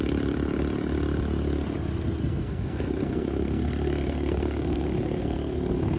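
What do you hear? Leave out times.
ATV engine running as heard from aboard the moving vehicle.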